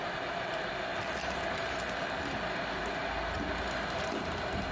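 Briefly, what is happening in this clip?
Hot air rework station blowing a steady hiss of hot air onto a laptop motherboard's USB port, melting its solder to desolder the port. A few faint clicks sound over it.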